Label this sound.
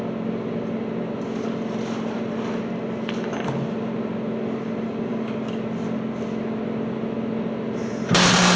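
welder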